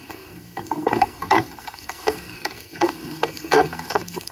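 Wooden hand-turned sugarcane press (trapiche) creaking and knocking as its wooden rollers turn and crush cane stalks. It comes as a string of short creaks and squeaks at an uneven pace, about one every half second to a second.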